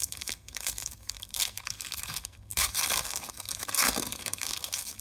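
Foil wrapper of a Topps Chrome Star Wars trading-card pack being torn open by hand and crinkled, an irregular run of crackles with the loudest crinkles about two and a half and three and a half seconds in.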